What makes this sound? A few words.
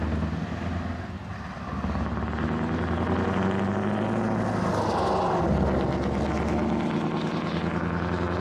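truck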